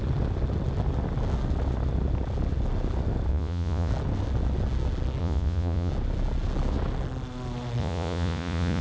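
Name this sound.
vehicle engine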